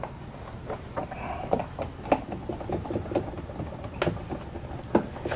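Irregular sharp clicks and taps of a small screwdriver and a wire end against the screw terminal of a 0-1 rotary switch as the wire is fastened into its open contact, with a few louder knocks.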